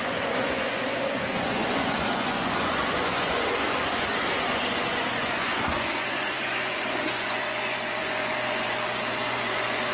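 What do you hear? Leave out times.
Dyson vacuum cleaner running steadily, sucking up dirt on a hard floor with its brush bar switched off.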